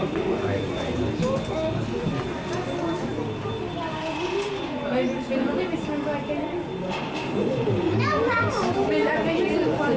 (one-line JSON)
{"title": "Le Tréport, France - Le Tréport funicular", "date": "2017-11-03 15:00:00", "description": "Using the funicular located in the city called Le Tréport. Its a huge funicular using small funny cabins. Everything is free, you can use it as a lift and theres a great view. During this recording, people wait and gradually, we embark in the funicular.", "latitude": "50.06", "longitude": "1.37", "altitude": "25", "timezone": "Europe/Paris"}